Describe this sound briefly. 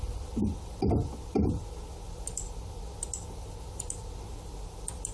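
Irregular computer mouse clicks and desk knocks, about eight sharp dull ones with fainter light ticks between, over a steady low electrical hum.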